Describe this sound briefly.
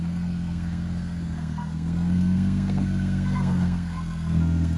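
Jeep Wrangler engine working at low revs while crawling over ruts, the revs rising and falling with the throttle.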